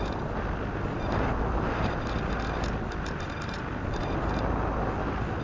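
Electric motor and propeller of a Pelikan Gama 2100 RC motor glider running in flight, heard from a camera mounted on the model, with steady wind rush over the microphone and faint high ticking.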